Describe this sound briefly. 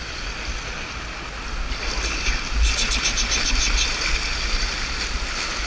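Fast river water rushing through a riffle around a canoe.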